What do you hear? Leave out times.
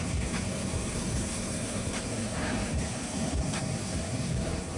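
TIG welding arc burning steadily at about 180 amps while filler rod is fed in: an even hiss with a constant hum tone and scattered small clicks.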